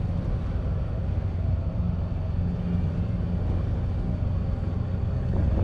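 Volvo Penta D2-75 four-cylinder marine diesel of a sailing yacht running steadily under load at just under 2,000 RPM, driving a saildrive with a fixed three-blade propeller, the boat making about 5 knots.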